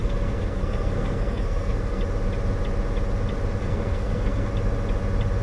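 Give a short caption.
Volvo VNL860 semi-truck's diesel engine running, heard from inside the cab.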